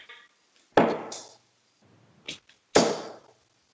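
Steel-tip darts hitting a Winmau Blade 5 bristle dartboard: two sharp thuds about two seconds apart, one about a second in and one about three seconds in, each dying away quickly, with a lighter click between them.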